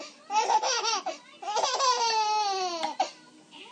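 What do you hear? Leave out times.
Baby laughing hard in bursts.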